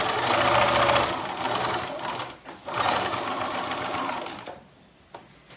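Electric sewing machine running a straight stitch along a zip, in two runs with a brief stop about two and a half seconds in; it stops about four and a half seconds in, followed by a few small clicks.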